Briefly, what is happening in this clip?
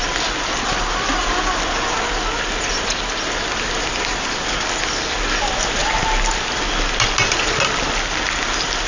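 Steady hiss of light rain falling on wet paving and surfaces.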